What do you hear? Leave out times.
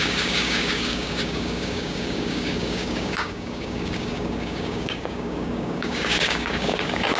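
Plastic stand-up pouch of chia seeds crinkling and rustling as it is handled, opened and poured. Sharp clicks and light knocks of things set on the countertop come in between, over a faint steady hum.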